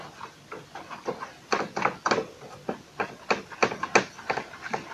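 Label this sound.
bamboo raft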